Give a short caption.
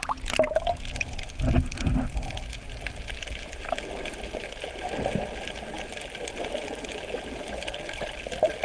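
Underwater sound on a submerged camera: a steady watery hiss.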